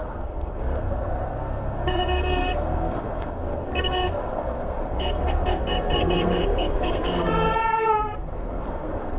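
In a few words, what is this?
motorcycle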